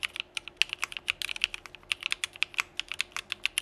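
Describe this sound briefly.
Continuous typing on a Geonworks Frog mechanical keyboard with an aluminium plate, lubed TTC Flaming Snow linear switches and CRP Desko keycaps, with no foam or dampening: a dense, steady stream of keystrokes.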